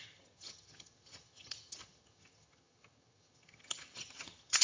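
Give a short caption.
Glossy glitter slime being squeezed and stretched by hand, giving irregular wet clicks and pops as trapped air bursts out of it. The clicks come in runs.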